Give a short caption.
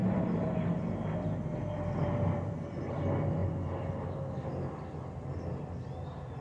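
Airplane passing overhead.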